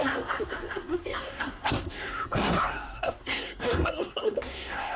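A small group of people chuckling and snickering, stifling laughter they are trying to hold in, with short breathy bursts of laughter around two and four seconds in.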